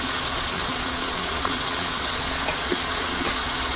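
Eggplant and pepper sauce simmering in a pot: a steady hiss with a few faint pops.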